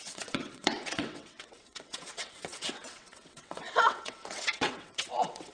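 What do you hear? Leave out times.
A basketball dribbled on a concrete court, bouncing repeatedly at an uneven pace, with running footsteps on the concrete.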